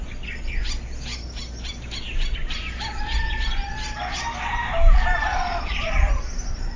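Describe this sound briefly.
Morning outdoor field recording with many small birds chirping and calling continuously, and a rooster crowing several times.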